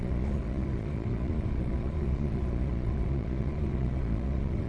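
Steady low rumble in the pilothouse of a thousand-foot Great Lakes freighter underway, with no sharp events.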